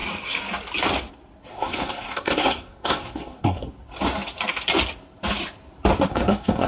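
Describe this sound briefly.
Shredded-paper packing filler being pushed and pressed into a cardboard box by hand, rustling and crinkling in short irregular bursts.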